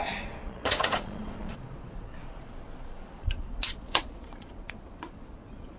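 A strained breath from a man pressing a barbell at the start. About three and a half seconds in, two sharp clicks as the pull tab of an aluminium drink can is levered open, followed by a few faint ticks.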